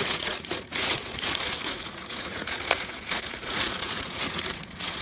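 Tissue packing paper crinkling and rustling irregularly as a hand rummages through it inside a cardboard box.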